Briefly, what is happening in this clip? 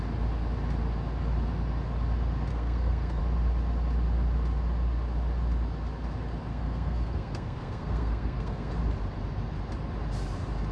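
Semi truck's diesel engine running, heard from inside the cab as a steady low rumble.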